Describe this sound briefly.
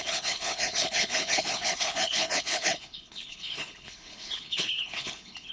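Hand saw cutting through a log in quick back-and-forth strokes with a steady ringing note.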